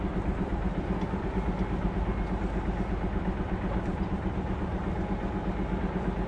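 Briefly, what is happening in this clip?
Hino Profia tractor unit's diesel engine running steadily at low revs as the semi-trailer is manoeuvred slowly.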